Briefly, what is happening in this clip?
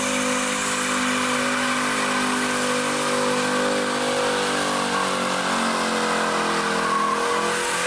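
Infiniti Q45t's 4.5-litre V8 revving up.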